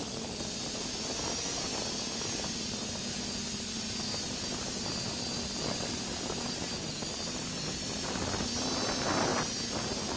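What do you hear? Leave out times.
Multirotor drone's electric motors and propellers whining steadily, the pitch wavering with throttle changes, with a few brief surges.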